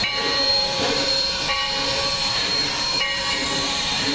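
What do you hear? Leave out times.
Steam locomotive sound: a steady hiss of escaping steam with faint steady tones running through it.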